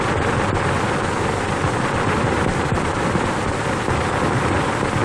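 Surface noise of an old optical film soundtrack: a steady hiss with scattered crackles and clicks, and a faint steady hum tone.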